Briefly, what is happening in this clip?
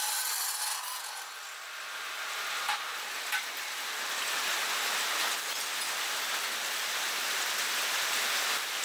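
Lathe tool cutting inside a spinning wooden vessel as it is hollowed out, a noisy scraping hiss of wood shavings being cut.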